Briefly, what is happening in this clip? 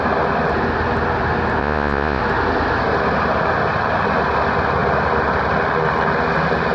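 UH-60 Black Hawk helicopter hovering, its rotor and turbine engine noise loud and steady throughout.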